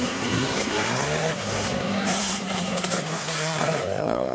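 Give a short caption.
Quad bike engines revving, their pitch rising and falling as the riders accelerate and ease off.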